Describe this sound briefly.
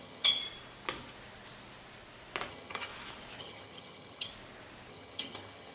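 Metal knife and fork clinking and scraping against a plate.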